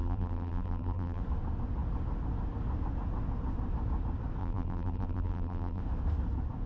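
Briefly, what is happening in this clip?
Steady road noise of a car cruising at highway speed, heard from inside the cabin: a low, even rumble of tyres and engine.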